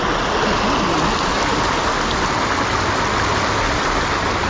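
Steady rushing of water pouring over a low dam of piled logs and sticks into a swamp pool.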